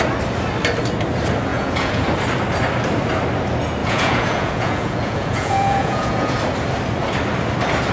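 Steady clattering din of a sheet-metal press line: the conveyor running, with repeated knocks and clanks of steel body panels. A few brief high tones sound about six seconds in.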